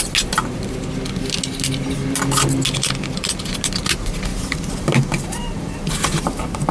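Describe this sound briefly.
Hands handling cables, plugs and plastic parts on a workbench.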